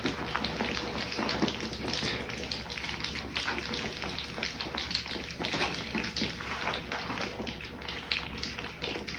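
A litter of three-week-old French bulldog puppies lapping and smacking soft food off rubber feeding mats: faint, rapid, wet clicks and smacks overlapping one another.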